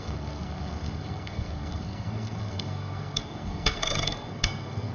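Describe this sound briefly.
A metal whisk clinking against a mixing bowl while the chicken is mixed into the yogurt marinade.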